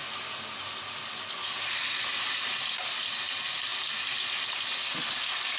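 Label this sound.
frying meat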